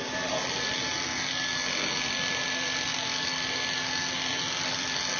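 Electric hair clippers running steadily with a constant hum as they cut a short military buzz cut up the side of the head.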